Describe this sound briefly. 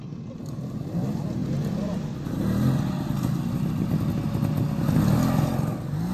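Trials motorcycle engines running and being blipped, the revs rising and falling several times.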